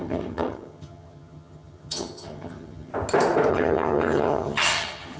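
A drinking glass and a small glass bottle set down and handled on a marble tabletop: several clinks and knocks, with a longer stretch of clattering about halfway through.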